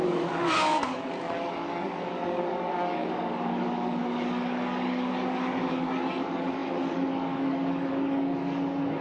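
GT race car engines at speed on a road course: a sharp, loud peak about half a second in that drops quickly in pitch, then a long engine note climbing slowly in pitch as a car accelerates.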